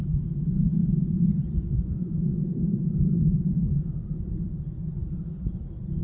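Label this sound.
air rifle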